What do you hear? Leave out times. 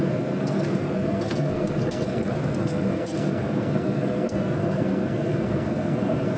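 Slices of battered rice cake (kue keranjang) sizzling in shallow oil in a nonstick frying pan, with scattered small crackles and pops of spitting oil. Under it runs a steady hum, the loudest thing throughout.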